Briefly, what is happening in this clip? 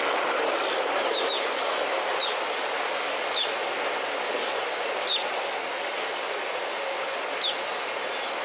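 Outdoor ambience: many short, high chirps from small birds, coming singly and in quick runs, over a steady hiss.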